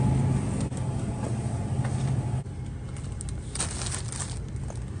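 Car on the move heard from inside the cabin: steady road and engine noise with a low hum that drops away about two and a half seconds in, and a few small clicks and rustles.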